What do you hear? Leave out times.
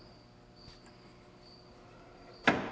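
Wooden weight-driven impulse engine sculpture (Clayton Boyer's Steampunk Engine design) running with its flywheel spinning: light ticks.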